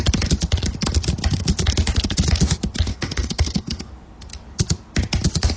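Fast typing on a computer keyboard, a quick run of key clicks with a short lull of about a second a little past halfway before it picks up again.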